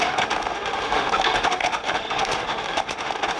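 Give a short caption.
Bullitt cargo bike rattling and clattering as it rides over a bumpy dirt trail, with many sharp knocks over a steady whir.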